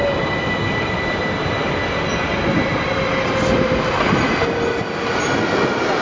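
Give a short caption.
ÖBB class 4744 Cityjet electric multiple unit running past with a steady rumble and high, drawn-out wheel squeal whose tones slowly slide in pitch, with a few sharp clicks from the wheels over the track.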